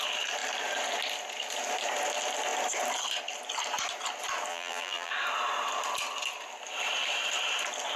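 Close-miked wet chewing and biting of sauce-coated fried chicken, with lip smacks and a few sharp clicks around the middle.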